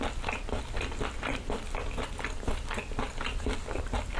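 Close-miked chewing of a mouthful of bossam, boiled pork with kimchi: irregular wet smacks and crunches, several a second.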